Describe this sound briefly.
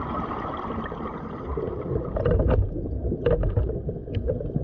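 Underwater sound picked up by a diver's camera: a steady low rumble of water.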